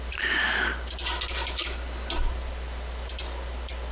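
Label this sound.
mouse clicks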